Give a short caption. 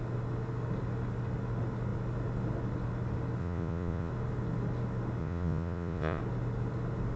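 Steady low background hum from running equipment.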